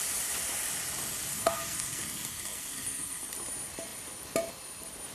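Cooked mushroom curry scraped out of a hot frying pan into a ceramic bowl with a wooden spoon: a faint sizzle that slowly fades, with two light clinks of the cookware at about two and four and a half seconds.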